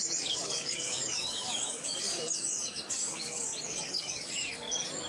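Caged orange-headed thrush singing a fast, continuous run of chirps and whistled phrases, with other birds' calls overlapping it.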